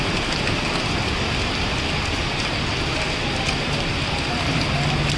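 Heavy rain falling steadily, a constant hiss with scattered faint drop ticks. A low engine hum comes in near the end.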